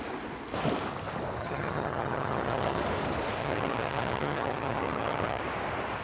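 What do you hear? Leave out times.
Small Gulf of Mexico surf washing up on a sandy beach, swelling and ebbing with each wave, with wind buffeting the microphone.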